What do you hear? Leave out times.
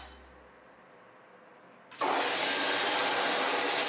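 Small electric booster water pump motor humming while water rushes from the tap.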